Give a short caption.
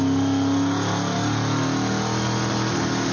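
Twin-turbo 438 cubic-inch billet LS small-block V8 of a Corvette C6 Z06 drag car running on a hub dyno.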